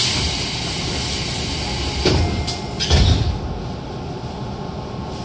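Sliding doors of a Tobu 9050 series commuter train closing: a hiss of air, then a knock and, about three seconds in, a louder thud as the doors shut.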